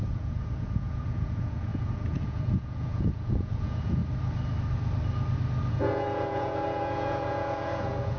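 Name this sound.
crossing bell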